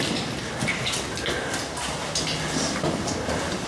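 Footsteps scuffing and crunching on the rock floor of a tunnel, with the rustle of clothing as people walk; irregular small clicks and scrapes over a noisy background.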